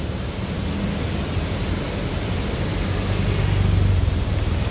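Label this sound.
waterfall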